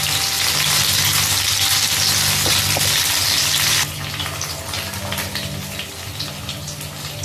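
Hot oil sizzling around paneer tikka skewers shallow-frying in a nonstick pan. The sizzle cuts off suddenly about three and a half seconds in, leaving faint scattered crackles.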